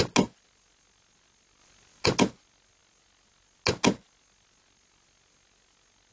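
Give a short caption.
Computer mouse clicks, each a quick pair of sharp ticks from the button pressing and releasing. About a dozen come at irregular intervals with silence between.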